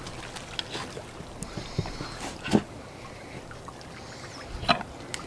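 Eating from a metal camp cooking pot: a utensil scrapes and clicks against the pot several times, loudest about two and a half seconds in and again about four and a half seconds in, over a faint steady hiss.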